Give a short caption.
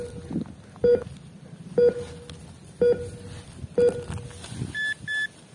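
Toy treasure-finder wand beeping.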